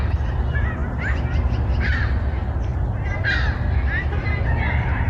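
Ring-billed gulls calling, several short calls a second or so apart.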